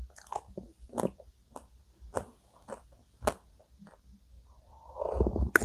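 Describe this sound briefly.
Close-miked eating sounds: crisp crunching and chewing of chocolate-topped ice cream cake.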